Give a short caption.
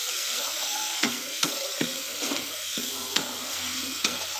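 Jellyfish slices and fermented ensabi greens sizzling steadily in a non-stick frying pan, stirred with a wooden spatula that scrapes and knocks irregularly against the pan.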